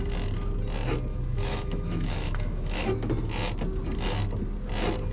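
Fishing reel being cranked, its ratchet rasping in an even rhythm of about two strokes a second, over the steady low hum of the boat's engine.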